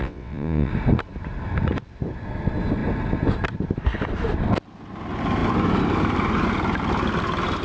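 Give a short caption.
Choppy, gusty noise on the microphone.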